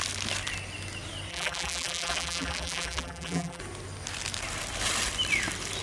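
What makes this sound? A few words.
plastic gloves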